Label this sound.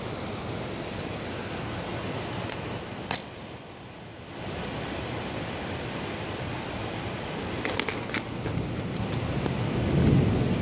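thunder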